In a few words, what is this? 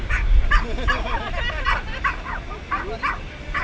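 dog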